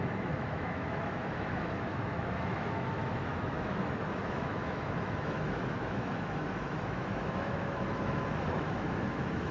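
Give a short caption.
Thames Clipper river bus's diesel engines running under way, a steady drone with a faint whine and rushing water.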